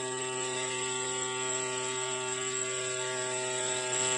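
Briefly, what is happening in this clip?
Pneumatic air scribe buzzing steadily as its stylus chips rock matrix off a fossil crab in a concretion.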